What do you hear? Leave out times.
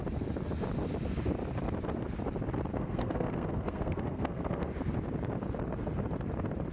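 Heavy wind buffeting the microphone, loud and steady, over the rumble of a 4000 class electric multiple unit train approaching the platform.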